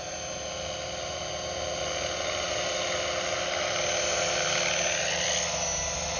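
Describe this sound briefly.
Scale MD 500D RC helicopter in flight: a steady high-pitched whine over rotor hiss, swelling and fading as it moves closer and farther.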